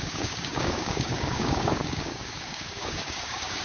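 Heavy rain falling steadily on the streets, with wind buffeting the microphone in gusts, strongest about one to two seconds in.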